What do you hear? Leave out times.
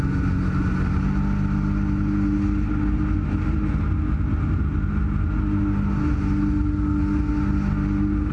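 Jet ski engine running steadily under way, its pitch shifting slightly with the throttle.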